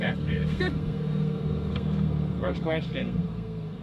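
A steady low engine hum that stops just before the end, with short indistinct voices about half a second in and again near three seconds.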